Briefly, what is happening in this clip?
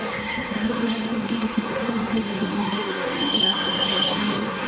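Small metal-framed hand cart pulled over street pavement: its wheels and frame rattle steadily, with short high squeaks now and then.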